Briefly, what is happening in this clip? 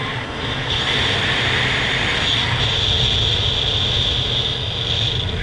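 Airflow rushing over the microphone of a paraglider's riser-mounted camera in flight: a steady low wind rumble with a hiss that swells and fades, and faint thin whistling tones.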